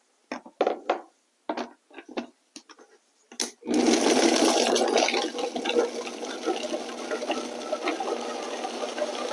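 Vitamix blender blending grapes at high speed. The motor starts with a click about three and a half seconds in and runs steadily, loudest at first and gradually quieter. Before it starts there are a few short knocks and clicks.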